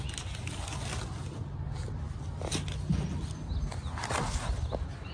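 Rustling with a few light knocks and clicks as a pencil and writing materials are picked up and handled, over a low steady rumble.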